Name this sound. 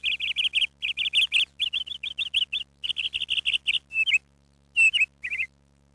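bird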